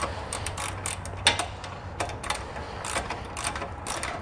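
Ratchet and socket clicking in short, irregular runs as a 9/16-inch bolt is tightened down.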